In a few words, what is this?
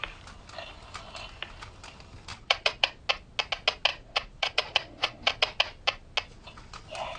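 animal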